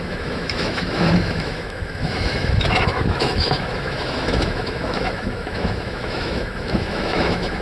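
A caver's suit scraping and rustling against rock while he squeezes through a tight passage, with scattered knocks and scrapes over a steady hiss.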